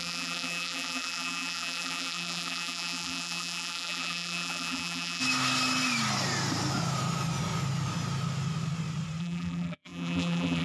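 Handheld electric hot-air blower running at a steady high whine as it blows onto the wet screen-printing screen to dry it; about five and a half seconds in it is switched off and its whine falls away as the motor spins down.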